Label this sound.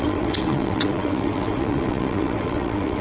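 spoon and bowl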